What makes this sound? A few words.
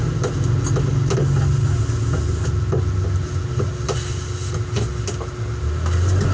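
room noise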